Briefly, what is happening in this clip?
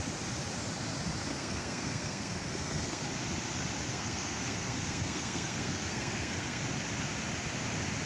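Cold lahar flood of water and volcanic debris rushing down the river channel.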